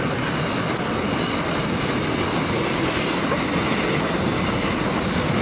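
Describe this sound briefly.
Container freight train's wagons rolling past at a distance, a steady noise of steel wheels on rail.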